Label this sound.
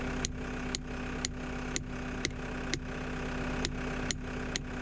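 hammer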